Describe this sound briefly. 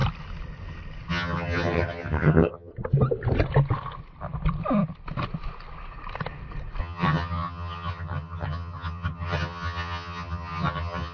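Water splashing and gurgling, with many irregular splashes and knocks.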